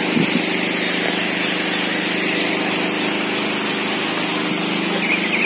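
A small engine running steadily at an even pitch, with a thin steady high-pitched hiss above it.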